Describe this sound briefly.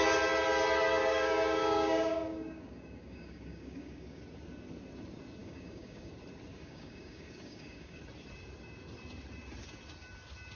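Grade-crossing bell ringing while a diesel locomotive's multi-note air horn blows the crossing signal: two long blasts, one short.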